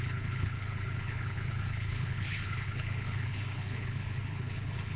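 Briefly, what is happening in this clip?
A spatula stirring and scraping stir-fried noodles in a nonstick frying pan, with a few short scrapes and knocks against the pan. Under it runs a steady low hum, which is the loudest sound.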